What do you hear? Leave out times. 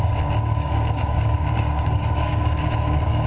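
Twin Mercury 496 Mag big-block V8 inboard engines of a Formula 33SS powerboat running near wide open throttle, a steady deep drone.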